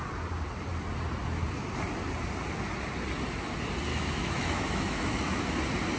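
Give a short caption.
Ocean surf on a beach, a steady rushing noise with wind rumbling on the microphone.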